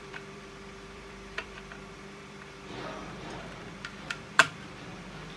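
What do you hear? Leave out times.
Small metallic clicks and clinks of a screwdriver working the screws that hold an LED chip to an aluminium floodlight housing.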